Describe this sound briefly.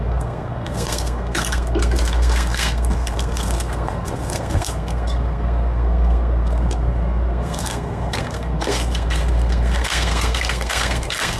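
Small clear plastic bags of nail charms crinkling and crackling as they are handled, with many irregular sharp crackles and clicks, over a steady low hum.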